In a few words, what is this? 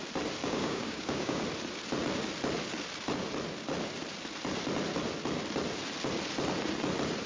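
fireworks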